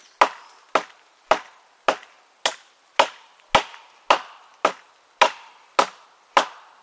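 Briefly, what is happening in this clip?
TOPS Tom Brown Tracker knife chopping into a dead log.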